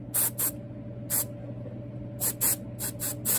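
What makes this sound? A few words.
airbrush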